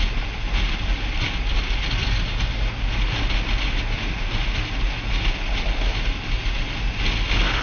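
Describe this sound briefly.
Motorcycle being ridden: steady engine rumble mixed with wind and road noise, heard from the bike's onboard camera.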